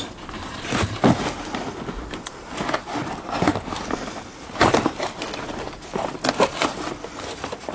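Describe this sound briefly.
Scattered clicks, knocks and scuffs of a small pneumatic mobility-scooter tyre being levered off its alloy rim by hand with plastic tyre levers.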